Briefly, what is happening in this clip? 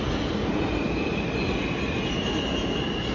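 New York City subway train moving through the station: a heavy steady rumble of the cars with long high-pitched wheel squeal.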